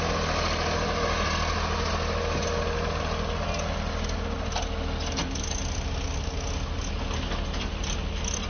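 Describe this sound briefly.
Massey Ferguson 7250 DI tractor's diesel engine running steadily while it pulls a trailer loaded with wet mud.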